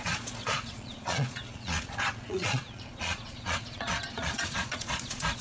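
A dog worked up by a cobra, panting and giving short barks in quick succession, with a few louder ones.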